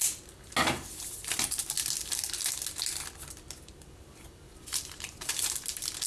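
Trading card pack wrappers crinkling as cards are pulled from packs that have been cut open, with irregular sharp crackles throughout, the loudest about half a second and half a second in.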